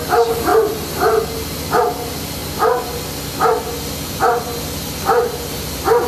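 A dog barking over and over, a short bark roughly every second, the first few coming a little quicker.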